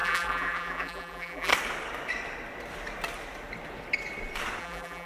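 Badminton doubles rally: sharp racket strikes on the shuttlecock, the loudest about one and a half seconds in and several lighter ones after, with short squeaks of court shoes on the floor.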